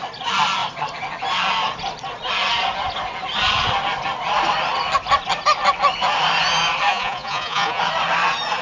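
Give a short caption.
A flock of domestic geese honking, many calls overlapping and repeating throughout.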